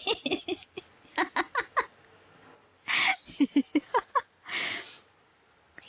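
Boston terrier puppy making quick runs of short grunts and snorts as it plays, with a couple of breathy huffs.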